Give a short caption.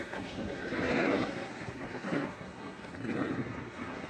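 Skis or a snowboard sliding and scraping over packed snow.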